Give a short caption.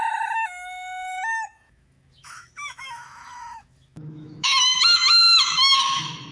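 Roosters of different heritage breeds crowing one after another, about a dozen crows in a row.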